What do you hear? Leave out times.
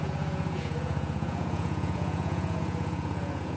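Small single-cylinder petrol engine running steadily at a fast idle, driving a grass chopper through a belt during a test run.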